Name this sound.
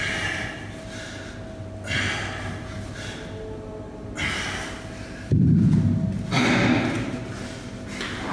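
breathing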